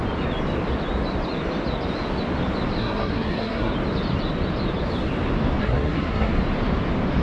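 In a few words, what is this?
surf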